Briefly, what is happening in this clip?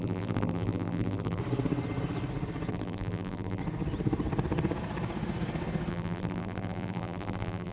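Firefighting helicopter with a water bucket slung beneath it flying overhead.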